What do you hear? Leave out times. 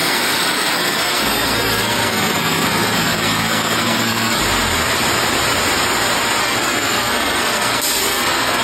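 Vacuum hold-down system of a MultiCam 3000 CNC router running with a steady rushing noise while it holds a sheet to the table.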